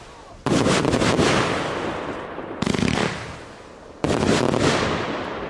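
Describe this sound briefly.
Aerial fireworks bursting overhead.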